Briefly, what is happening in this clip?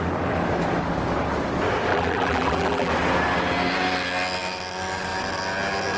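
Street traffic running steadily.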